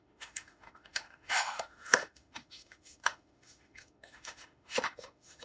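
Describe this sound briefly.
Small paperboard boxes handled and pulled open by hand.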